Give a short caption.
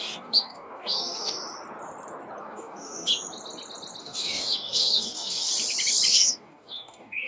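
Several small songbirds chirping and twittering over one another in a dense, near-continuous chorus, with a couple of brief lulls.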